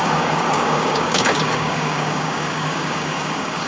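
6.6-litre gas V8 idling steadily, heard as a low, quiet hum inside the truck's cab, with one brief click about one and a half seconds in.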